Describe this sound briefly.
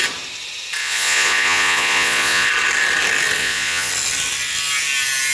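A handheld power tool cutting through the steel window frame of a pickup truck door, running in several long passes broken by short pauses.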